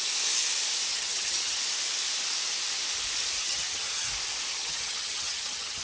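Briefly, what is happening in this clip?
Hot water poured from an enamel kettle into a cast-iron kazan of frying pork ribs and vegetables, hissing and sizzling steadily as it hits the hot fat and turns to steam.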